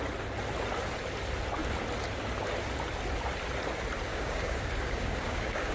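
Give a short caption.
Floodwater flowing, a steady even rushing noise with no change in level.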